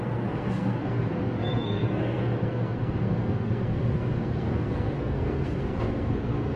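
A 1994 Montgomery KONE hydraulic elevator running, heard from inside the cab: a steady hum from the hydraulic pump and the moving car, with one brief high beep about one and a half seconds in.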